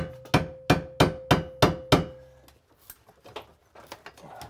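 Hammer blows on the metal housing of a bathroom exhaust fan, knocking it loose from the ceiling joist it is nailed to. About eight quick strikes come in the first two seconds, about three a second, with the sheet metal ringing under them. Lighter knocks and clatter follow.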